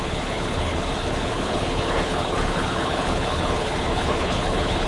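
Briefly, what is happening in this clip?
Volvo Olympian double-decker bus under way, heard from inside the lower deck: its engine and Voith automatic gearbox running steadily under road noise.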